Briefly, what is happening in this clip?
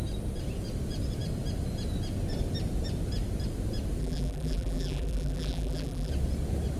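Steady low rumble like wind on the microphone.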